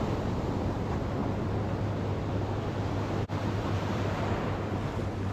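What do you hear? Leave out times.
Ocean surf breaking and washing in a steady rush, heard close from within the wash.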